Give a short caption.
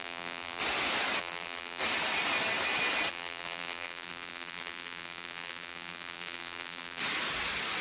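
Rushing stream water, a steady loud rush whose tone changes abruptly several times.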